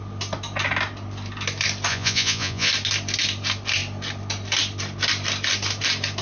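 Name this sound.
pepper mill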